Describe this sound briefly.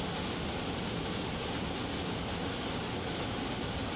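A large waterfall's falling water, a loud, steady rushing noise that does not change.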